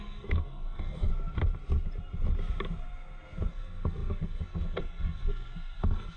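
Irregular knocks and thumps, one or two a second, over a steady low rumble.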